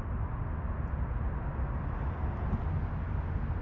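Steady low rumbling background noise, even throughout, with no distinct events.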